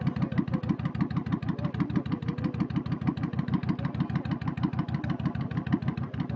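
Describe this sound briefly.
Harley-Davidson V-twin engine idling steadily through its exhaust, an even train of rapid exhaust pulses.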